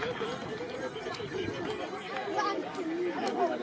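Several men's voices talking over one another in close, overlapping chatter, with a few faint sharp clicks.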